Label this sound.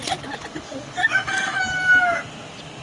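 rooster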